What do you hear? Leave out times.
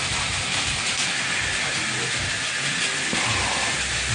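Märklin H0 model trains running on floor-laid track: a steady whirr of small electric motors and wheels on the rails.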